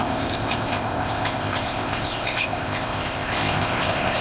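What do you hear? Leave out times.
1964 Massey Ferguson 35 tractor engine running steadily as it pulls a mounted plough through the ground, with occasional sharp knocks and rattles.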